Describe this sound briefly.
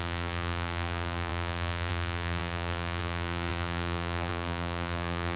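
Honda Twister 250 single-cylinder motorcycle engine running steadily at low speed, a fast, even pulsing beat.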